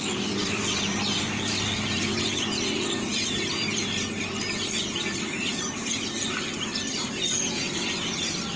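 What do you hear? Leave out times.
Otters chirping with a dense, continuous run of high-pitched squeaks while they play and eat in a shallow tub of water.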